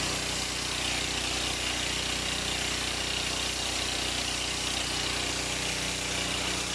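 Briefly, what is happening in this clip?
Ferrex petrol pressure washer running steadily, its small engine humming under the hiss of the high-pressure water jet striking wet concrete pavers.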